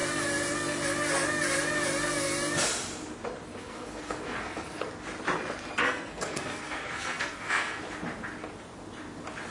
madrid, Calle de Isaac Peral, dentist
Madrid, Spain